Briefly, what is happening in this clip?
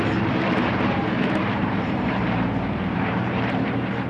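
The twin Pratt & Whitney R-2000 radial piston engines of a DHC-4 Caribou drone as it flies a low pass and climbs away.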